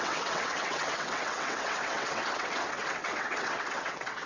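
Audience applauding: dense clapping that thins out and stops near the end.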